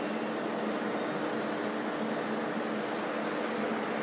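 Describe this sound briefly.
Diesel engines of a Vogele asphalt paver and an Ashok Leyland tipper truck running together as the truck unloads into the paver.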